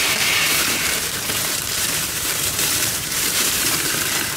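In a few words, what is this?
plastic crinkling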